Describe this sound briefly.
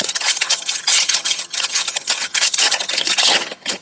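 Foil wrapper of a Yu-Gi-Oh! Shining Victories booster pack being torn open and crinkled.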